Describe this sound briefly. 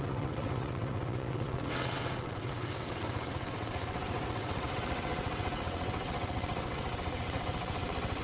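Homemade engine-driven circular saw bench running steadily while its blade rips a log lengthwise.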